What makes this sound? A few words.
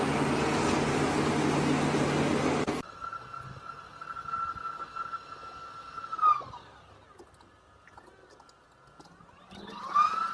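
machine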